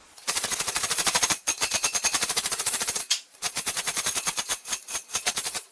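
Flat hand file rasping across the edge of a sheet-metal piece clamped in a bench vise: rapid, even strokes that start about half a second in, with two short breaks.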